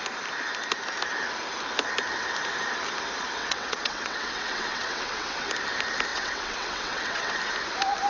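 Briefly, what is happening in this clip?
Night-time nature ambience.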